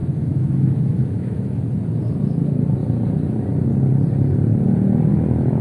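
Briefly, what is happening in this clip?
Steady low outdoor rumble of background noise, unevenly rising and falling.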